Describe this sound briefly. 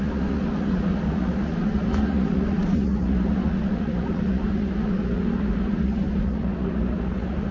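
A steady low mechanical hum over a low rumble.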